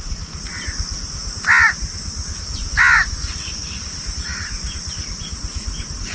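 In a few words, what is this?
bird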